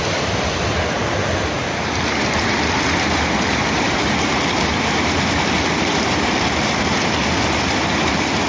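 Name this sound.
water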